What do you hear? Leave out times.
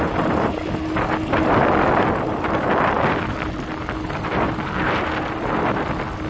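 Wind buffeting the microphone and tyre noise from a bicycle riding fast, with a steady whine from the 250 W rear hub motor.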